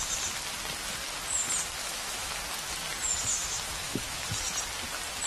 Piatkowo district, Marysienki alotments - storm return
storm returns. fine drops of rain disperse over leaves. some heavy drops hit the body of the recorder. thunder lurk in the distance.
Poznań, Poland